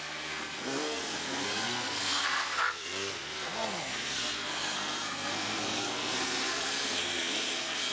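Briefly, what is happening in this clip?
Motorcycle engines revving during stunt riding: repeated throttle blips that rise and fall in pitch.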